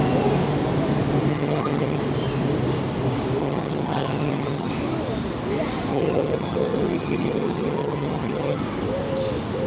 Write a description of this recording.
General atmosphere in Burgers' Zoo, Arnhem. Recorded with my Zoom's internal mics near the Flamingo pond.